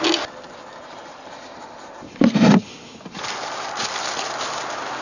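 A pencil scratching and tapping on a clipboard register sheet, then two loud thumps close together about two seconds in. After that come footsteps shuffling through dry fallen leaves.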